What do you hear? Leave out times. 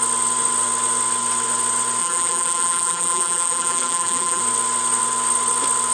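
Metal lathe running steadily under power while single-point threading a rifle barrel's muzzle, its motor and gearing giving a constant high whine.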